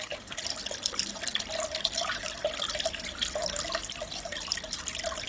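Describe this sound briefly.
Aquarium water trickling and splashing steadily, a dense patter of small drips and bubbles with a faint steady hum underneath, as from the tank's filter circulating the water.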